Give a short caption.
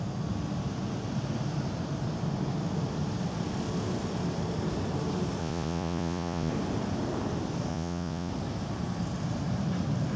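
Steady street traffic noise.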